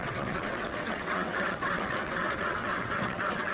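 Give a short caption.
A large flock of domestic ducks quacking in a dense, continuous chorus.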